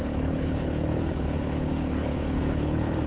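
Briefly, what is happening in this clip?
Off-road vehicle engine running steadily under throttle along a sandy track.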